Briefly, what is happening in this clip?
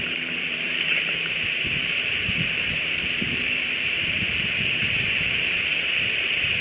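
Outdoor ambience at a bald eagle nest.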